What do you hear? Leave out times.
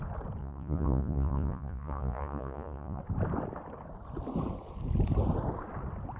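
Water sloshing and splashing around rubber waders with each step of a person wading through lake water, with wind buffeting the microphone.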